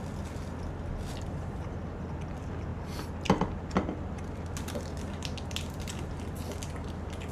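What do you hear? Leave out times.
Pork belly sizzling steadily on a grill pan.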